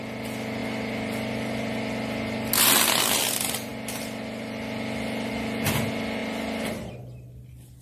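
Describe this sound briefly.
Rag baling press's hydraulic power unit humming steadily.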